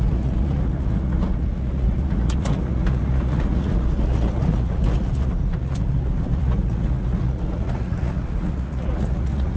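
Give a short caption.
Pickup truck engine droning steadily at low speed, heard from inside the cab, with scattered small rattles and clicks.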